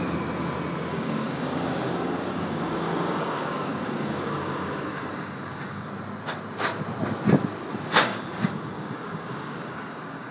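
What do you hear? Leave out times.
An SUV driving past on the road.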